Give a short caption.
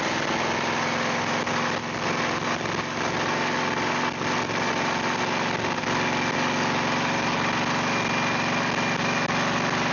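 Top Fuel dragster's supercharged nitromethane V8 running in a pit warm-up, loud and rough.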